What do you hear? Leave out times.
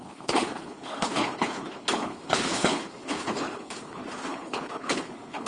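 Steel reinforcing bars in a slab's rebar mesh clanking and rattling against each other and the plywood formwork as workers step on and shift them: a run of irregular metallic knocks and clicks.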